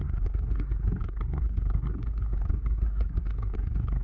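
Two-stroke jet ski engine idling with a steady, rapid low putter.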